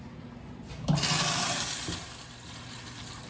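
Acorn stainless steel urinal flushing: a sudden rush of water starts about a second in, is loudest for about a second, then tapers off.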